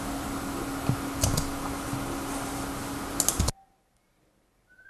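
A few sharp clicks over a steady hiss and a low, steady hum. About three-quarters of the way in, the sound cuts off abruptly to near silence.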